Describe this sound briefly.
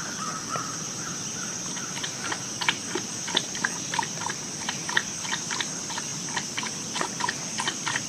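Steady high chirring of crickets or other insects.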